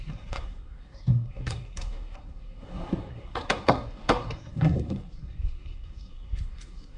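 Hollow plastic thumps and knocks from a blue plastic drum and its plastic chair as a person climbs in and sits down, with a quick run of sharp clicks and knocks in the middle and a heavier thump about one and a half seconds in and again about five seconds in.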